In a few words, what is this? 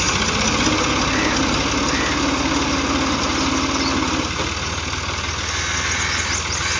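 tractor engine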